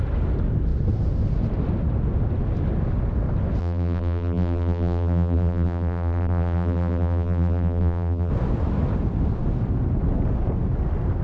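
Wind rushing over a helmet camera's microphone during a downhill ski run, a steady deep rumble with the hiss of skis sliding over groomed snow underneath.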